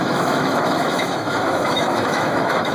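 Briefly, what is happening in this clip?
Case steam traction engine on crawler tracks running with a dense, steady mechanical clatter of its gearing and running gear.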